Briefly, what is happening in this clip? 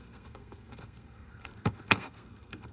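Plastic push-pin trim clips being pried out of a plastic radiator-support cover with a trim tool, making a series of sharp, irregular plastic clicks and snaps, about eight or nine in all.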